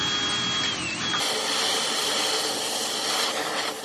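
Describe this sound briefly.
Cordless drill boring through steel plate: two runs of steady motor whine with a short pause between.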